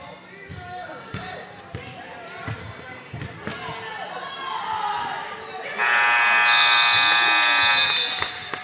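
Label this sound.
scoreboard buzzer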